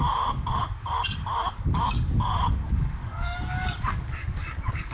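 Domestic geese honking, a quick run of about seven honks in under three seconds, then a single drawn-out gliding call a little past halfway, over a low rumble.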